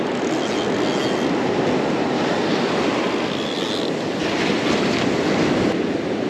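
Surf breaking and washing up the beach in a steady rush, with wind buffeting the microphone.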